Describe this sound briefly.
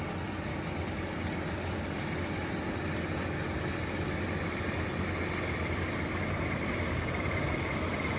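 Gleaner F2 combine running while it harvests soybeans.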